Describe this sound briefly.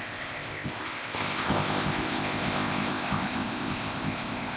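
Atlantic surf breaking on the shore.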